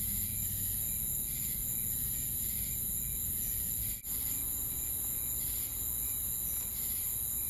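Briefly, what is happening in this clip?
Crickets chirping in a night-insect ambience.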